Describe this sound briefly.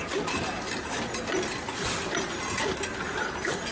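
Metal oil cans knocking and clinking against each other and the star-wheel guides as a linear filling machine's conveyor carries them along, over the machine's steady running noise.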